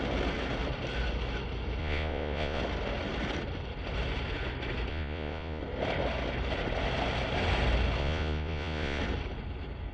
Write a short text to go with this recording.
4 contact microphone composite recording of a street sign. Strong wind is blowing against the metal plates, causing violent turbulent noises, with underlying resonant tone and noises from passing cars.